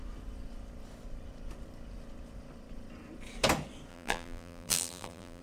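Three short, sharp knocks about half a second apart in the second half, over a steady low hum.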